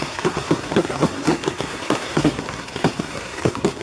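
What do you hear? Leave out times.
Aerial firework shells bursting in a continuous barrage.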